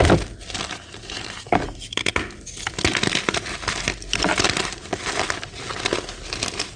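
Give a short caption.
Blocks of reformed gym chalk crushed and crumbled by hand: dry crunching and crackling in bouts, with short pauses and a few louder snaps as pieces break.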